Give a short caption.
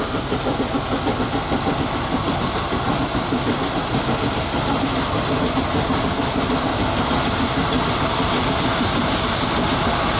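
Steam tank locomotive working under steam, its exhaust beats growing steadily louder as it approaches.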